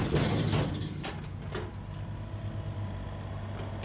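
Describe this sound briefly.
Mini excavator's diesel engine running steadily under hydraulic load.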